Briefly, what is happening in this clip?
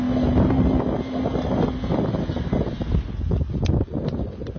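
A 4x4 SUV's engine held at high revs as it powers up a steep dirt slope.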